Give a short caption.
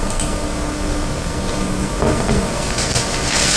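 Steady low electrical hum.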